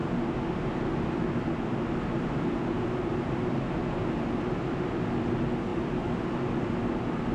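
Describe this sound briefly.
Baltiets metro train pulling out of the station.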